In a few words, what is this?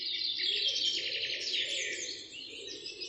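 birds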